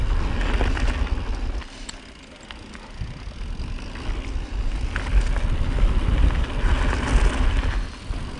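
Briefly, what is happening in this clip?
Wind buffeting the microphone of a camera on a moving mountain bike, over tyres crunching on dry dirt and small rattles and ticks from the bike.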